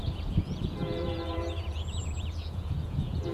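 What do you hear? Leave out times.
Air horn of an approaching Union Pacific EMD GP40-2 diesel locomotive sounding four blasts, the warning for a grade crossing in a horn zone, over a steady low rumble.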